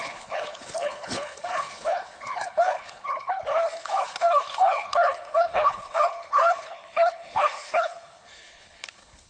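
A pack of beagles baying while running a rabbit's track, a quick run of short bawls at about three a second. The bawls grow louder toward the middle and stop about seven and a half seconds in.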